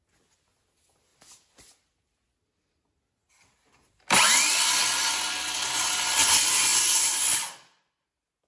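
Porter-Cable 20V cordless circular saw starting up sharply about halfway in and crosscutting a small wooden piece for about three and a half seconds, then stopping. A few faint knocks before it and one small click after it.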